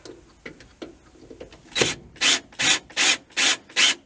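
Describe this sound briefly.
Cordless drill/driver driving screws into a parking brake boot retainer.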